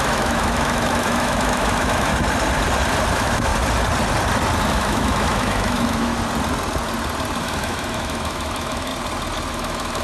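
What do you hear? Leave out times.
A vehicle's engine running.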